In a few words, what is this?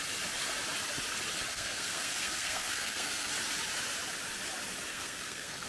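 waterfall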